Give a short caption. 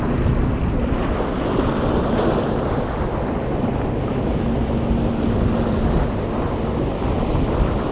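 Wind buffeting the microphone over sea waves washing against the jetty rocks, the noise swelling and easing unevenly.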